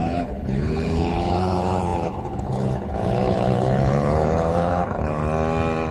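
A motor vehicle's engine running, its pitch rising and falling in long sweeps with a few short breaks.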